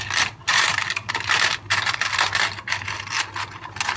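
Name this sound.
hand tools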